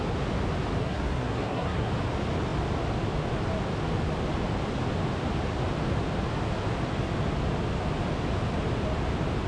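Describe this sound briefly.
Waterfall rushing over rocks: a loud, dense, steady roar of falling water that does not change.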